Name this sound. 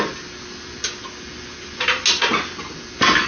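engine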